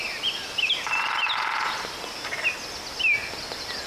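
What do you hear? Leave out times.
Forest bird ambience: many short, high bird chirps scattered throughout over a steady high hiss.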